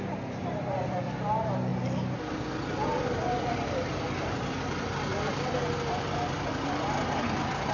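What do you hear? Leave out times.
A small engine runs steadily with a low, even hum, under the voices of a crowd.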